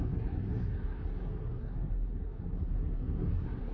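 Pickup truck driving slowly, heard from inside the cab: a steady low rumble of engine and tyres.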